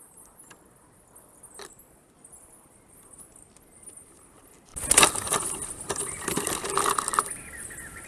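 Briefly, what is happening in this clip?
Black stork working sticks and twigs in its nest: scattered clicks, cracks and rustles over a steady high hiss. The sound cuts abruptly.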